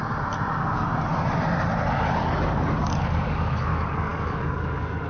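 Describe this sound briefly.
A motor vehicle passing by.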